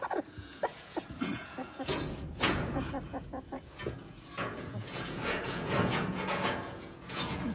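A stuck hen calling in distress while she is being worked free, with rustling and sharp knocks from the handling among the straw and metal pipes.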